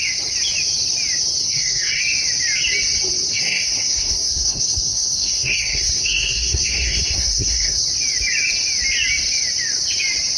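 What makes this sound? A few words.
songbird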